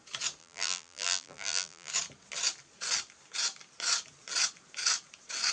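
A wooden colored pencil being sharpened in a Faber-Castell T'GAAL hand sharpener, twisted through the blade in evenly repeated rasping turns, about two a second.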